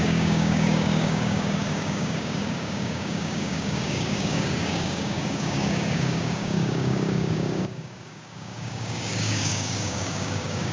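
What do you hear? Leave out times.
Street traffic: motor scooters and cars driving past close by in a steady stream of engine and tyre noise.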